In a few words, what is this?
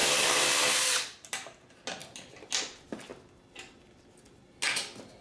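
cordless ratchet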